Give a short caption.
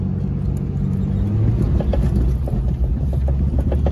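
Jeep Cherokee XJ's engine running while driving a rough dirt trail, heard from inside the cabin; its pitch rises and falls over and over as the throttle comes on and off. Many short knocks and rattles from the bumpy ride come through the body.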